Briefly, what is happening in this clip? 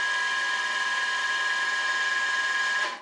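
Metal lathe running with its chuck spinning, a steady high whine with two clear tones over a hiss.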